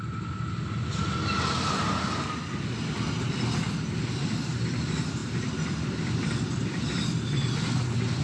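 Diesel-hauled freight train of flat wagons passing close by, its wheels rumbling and clattering over the rails. A thin high whine sounds over the rumble during the first few seconds, and the noise grows louder about a second in as the locomotive draws level.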